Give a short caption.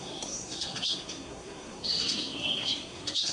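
A great tit hammering open a seed held under its feet.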